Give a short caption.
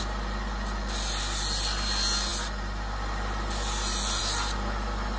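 Motor-driven abrasive wheel grinding a riveted wooden knife handle to shape: a steady motor hum under repeated rasping grinding passes.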